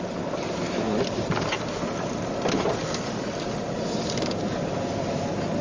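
Car driving, heard from inside the cabin: a steady engine and road rumble, with a couple of short sharp knocks about one and a half and two and a half seconds in.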